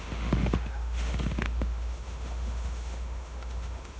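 A few short, irregular crunches and knocks, bunched in the first two seconds, over a steady low rumble of wind on the microphone.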